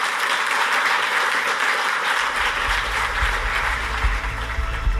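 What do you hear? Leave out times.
Audience applauding at the close of a talk, a steady dense clapping that starts all at once.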